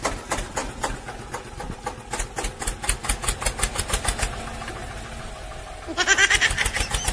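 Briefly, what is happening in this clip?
Small engines of homemade mini farm machines running.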